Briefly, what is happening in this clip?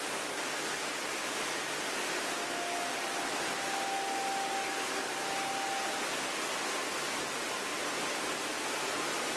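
Steady rush of many water droplets falling and splashing from a Water Pearl drip fountain. A few faint long held notes sound over it, each at a different pitch.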